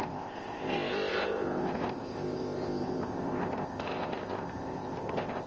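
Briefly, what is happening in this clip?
Street traffic.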